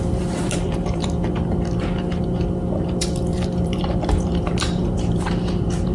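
A person chewing a mouthful of seafood boil close to the microphone: soft, scattered wet clicks and smacks over a faint steady hum.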